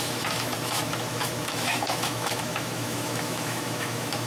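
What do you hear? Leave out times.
Sentro 22-needle plastic circular knitting machine ticking faintly as its crank is turned slowly.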